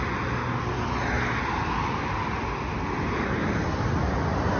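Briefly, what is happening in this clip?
Motor traffic on the road alongside.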